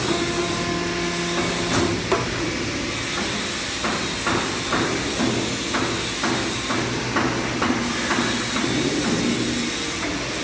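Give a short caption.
CNC aluminium profile bending machine at work.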